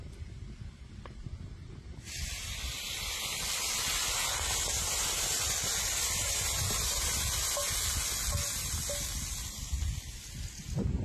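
Hot potatoes and cherry tomatoes sizzling in and out of a cast-iron skillet, a loud hiss that starts about one and a half seconds in, swells, then eases and cuts off abruptly near the end.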